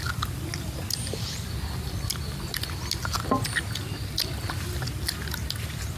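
Bites and chewing of firm, crisp fruit close to the microphone: irregular crisp cracks and crunches, one or two a second, over a steady low rumble, with a brief falling vocal sound about three seconds in.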